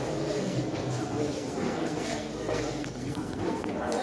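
Men's choir singing a cappella in isicathamiya style, with voices held together in harmony in a large, echoing hall. A few sharp taps come near the end.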